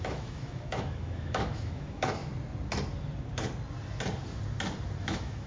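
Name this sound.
clicking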